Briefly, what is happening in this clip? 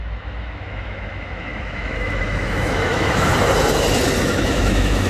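Passenger train running on the rails.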